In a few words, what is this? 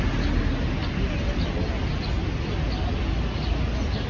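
bird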